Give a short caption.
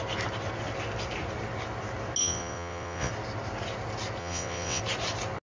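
Silicone pastry brush rubbing chicken broth onto a dry saj flatbread on a silicone baking mat, softening it so it can be rolled without cracking: soft repeated brushing strokes over a steady low hum.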